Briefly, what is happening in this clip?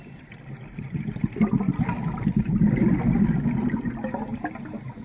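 Scuba breathing through a regulator underwater.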